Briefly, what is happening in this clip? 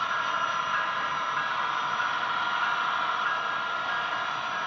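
Model railroad diesel train running past, a steady mechanical engine drone from the locomotives slowly fading as the train moves away.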